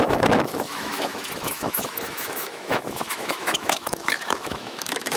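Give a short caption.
Plastic scuttle panel below the windscreen being handled and pressed into place, giving an irregular run of plastic clicks, knocks and scraping.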